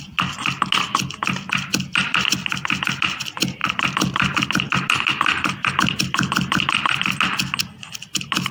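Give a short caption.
Pestle pounding dried red chillies and salt in a small stone mortar.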